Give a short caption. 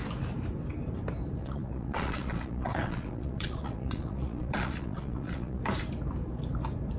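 A person chewing and eating soup.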